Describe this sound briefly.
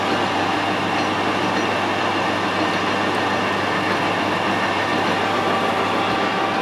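Metal lathe running while a high-speed steel tool takes a light cut on a steel shaft supported by a travelling steady rest. Steady machine hum.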